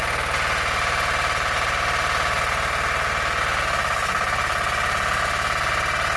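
Mini excavator's small diesel engine idling steadily with a fast, even pulse, running again with its fuel tank, fuel lines, injector and injection pump freshly cleaned.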